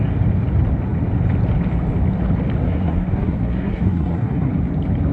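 A steady low rumble of outdoor background noise, with a few faint scattered ticks.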